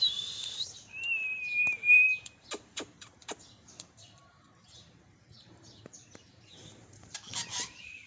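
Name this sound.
parakeet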